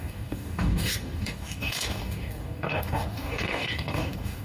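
Metal clinking and knocking as the steel hook of a dough mixer is handled: a few separate knocks about a second apart, then a quick cluster of clinks near the end.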